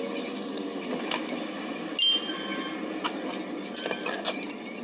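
Scissors snipping and handling foil-lined cardboard, heard as scattered light clicks and rustles, with one short ringing clink about two seconds in.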